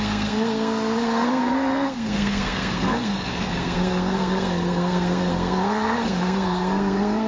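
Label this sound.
buggy engine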